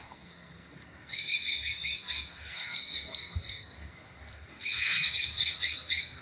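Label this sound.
bird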